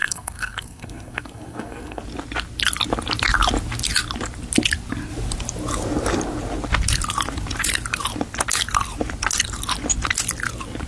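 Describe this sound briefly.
Close-up chewing of soft, sugar-coated sour gummy candies right at a binaural microphone.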